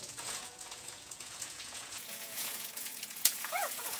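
Glossy magazines and their plastic-wrapped covers being handled on a table: quiet rustling and light knocks, with a sharp click near the end and a brief squeak that rises and falls just after it.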